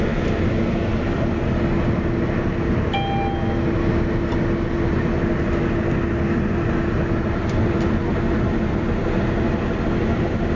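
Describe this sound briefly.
Claas Lexion 770 combine harvester running while harvesting, heard from inside the cab: a loud, steady drone with a constant hum.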